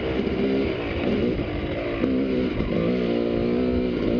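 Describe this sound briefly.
Yamaha dirt bike engine under way on a trail, its pitch rising and falling over and over as the throttle opens and closes and the gears change.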